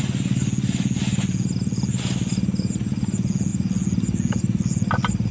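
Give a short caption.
Steady low motor drone, with night insects chirping in a fast, even pulse high above it and a few faint clicks scattered through.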